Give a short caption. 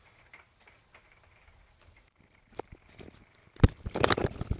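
Hands working loose wiring: a few faint small clicks.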